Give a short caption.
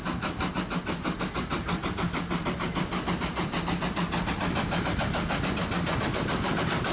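LBSCR Stroudley Terrier No. 72 'Fenchurch', a small 0-6-0 steam tank engine, working with rapid, even exhaust beats that grow louder as it approaches and runs past.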